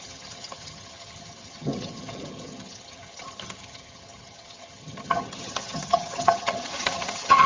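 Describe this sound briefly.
Cumin, chopped ginger and green chilli sizzling in butter in a nonstick frying pan.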